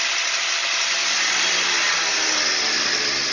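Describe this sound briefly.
A few knocks from the steel bar being handled.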